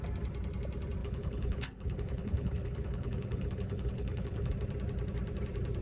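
Diesel engine idling steadily, with a fast, even running rhythm.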